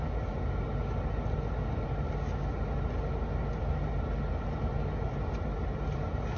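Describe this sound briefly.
Steady low hum and rush inside a parked car's cabin: the engine idling with the air conditioning blowing, and a few faint clicks.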